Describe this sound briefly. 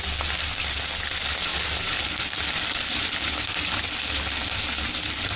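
Mutton keema bubbling and sizzling in oil in an uncovered pot, a steady crackling sizzle with many small pops. The yogurt's water has cooked off and the oil has risen to the top, so the mince is now frying in its own separated oil.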